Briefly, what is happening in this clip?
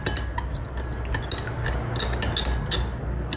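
Metal spoon stirring a creamy sauce in a glass bowl, clinking and scraping against the glass in irregular small clicks.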